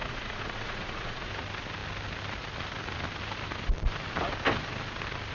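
Steady hiss and crackle of an old optical film soundtrack, broken by one sharp crack about four and a half seconds in and a brief louder burst about a second later.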